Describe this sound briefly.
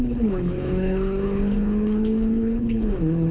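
Honda Civic EK4 rally car's engine heard from inside the cabin under hard driving.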